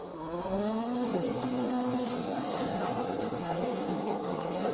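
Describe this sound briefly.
Optare Solo single-deck bus's diesel engine heard from the rear seats, rising in pitch and holding as the bus pulls away.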